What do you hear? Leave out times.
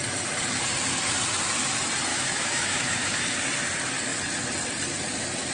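Hopper batter sizzling in a hot non-stick frying pan as it is poured in and swirled around.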